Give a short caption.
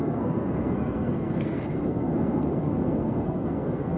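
A steady low rumbling noise.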